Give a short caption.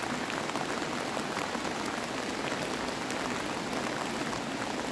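Steady hiss of water.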